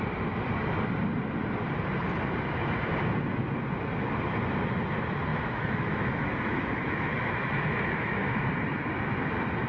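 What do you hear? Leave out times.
Two Panavia Tornado jets' RB199 turbofan engines running steadily as the aircraft hold on the runway before take-off: a loud, even jet rumble.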